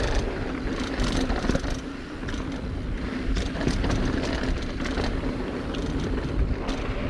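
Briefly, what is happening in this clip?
Mountain bike riding down a dirt trail: tyres rolling over dirt and rocks, with frequent rattles and knocks from the bike and a steady low buffeting of wind on the microphone.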